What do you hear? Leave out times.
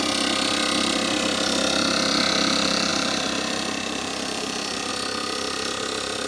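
Small two-stroke engine of a backpack power blower-spreader running steadily at working speed, blowing granular fertilizer out through its hose.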